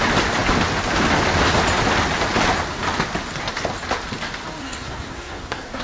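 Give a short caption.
Heavy hail pelting a swimming pool and concrete patio: a loud, dense roar of countless hailstone impacts with sharp cracks.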